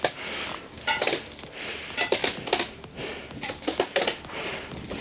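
Light clicks and knocks in small irregular clusters from an airsoft player's gear and rifle being handled as he moves, over soft rustling.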